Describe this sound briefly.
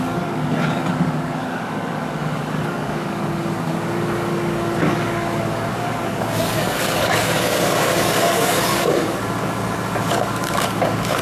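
CAT 314E excavator's engine and hydraulics running steadily while its Hahn HFP-160 firewood processor works a log.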